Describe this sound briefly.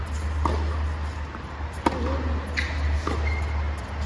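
Tennis ball being struck and bouncing on the court.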